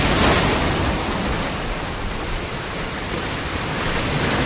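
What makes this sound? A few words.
waves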